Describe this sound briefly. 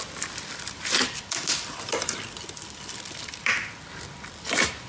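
Hands kneading and stretching a large batch of bubbly clear slime in a plastic tub: irregular wet crackling and popping, with several louder bursts.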